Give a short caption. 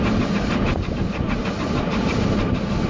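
Adler steam train replica running along the track, heard from its open carriages.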